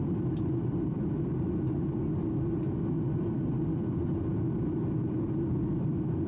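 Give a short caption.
Boeing 737-800 cabin noise in cruise flight: the steady rush of airflow and the CFM56-7B engines heard from a window seat over the wing.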